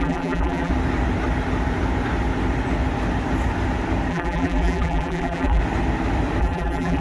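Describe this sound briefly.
Diesel locomotive standing with its engine idling: a steady low rumble and hum with no change in pace.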